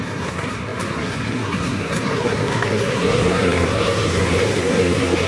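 Road traffic: a car passing close by, its noise building steadily and loudest near the end.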